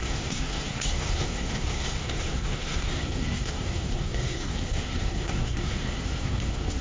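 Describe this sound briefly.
Potato and carrot chunks sizzling in oil in a pot, stirred with wooden chopsticks, with a few sharp clicks of the chopsticks against the pot.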